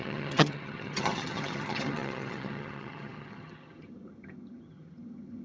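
Sounds on a bass boat's deck: a low steady hum with a water-and-wind hiss that fades out about four seconds in, leaving a fainter, higher hum. A sharp knock comes about half a second in, then a few lighter knocks.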